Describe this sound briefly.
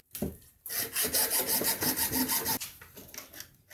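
Hand disassembly of a two-stroke chainsaw engine: knocks and clinks of metal and plastic parts being handled.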